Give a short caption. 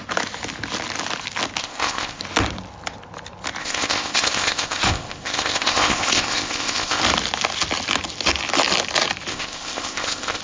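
A padded bubble mailer being torn open and crinkled by hand: continuous rustling with several sharp rips.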